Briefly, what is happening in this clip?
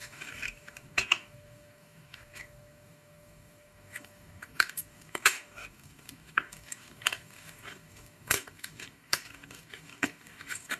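Close-miked clicks, taps and crackles from hands handling a small plastic cosmetic container and white slime, irregularly spaced.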